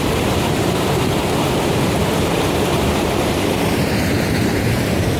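Mountain stream running over rocks: a steady rushing of water.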